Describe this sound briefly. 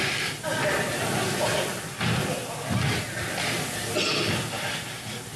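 Indistinct low voices and murmur in a large, echoing hall over a steady hiss.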